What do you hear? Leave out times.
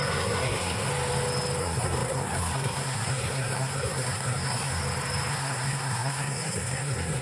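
Palesse GS12 combine harvester running steadily while harvesting wheat: a continuous low engine-and-threshing drone with a steady high-pitched whine on top.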